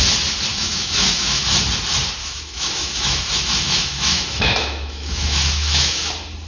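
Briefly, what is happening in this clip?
Paint roller on an extension pole rolling paint onto a wall: a rough rubbing hiss that swells and fades with each stroke.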